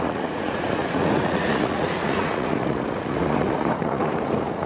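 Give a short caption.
Steady small-engine drone with wind rushing past, as of a motorcycle being ridden along at an even speed.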